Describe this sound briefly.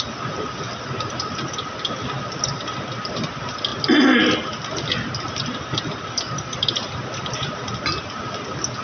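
Sweet potato fritters sizzling in hot cooking oil in a frying pan: a steady hiss with scattered small pops.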